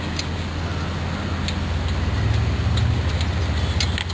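Scattered light clicks and handling noises from hands working on a small single-cylinder engine that is not running, over a steady low hum.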